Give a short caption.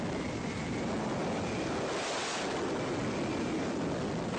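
Wind rushing over the microphone at the open door of a light aircraft in flight, with the plane's propeller engine droning underneath.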